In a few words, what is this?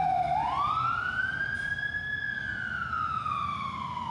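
siren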